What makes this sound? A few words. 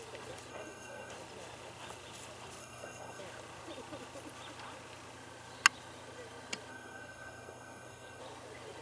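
applause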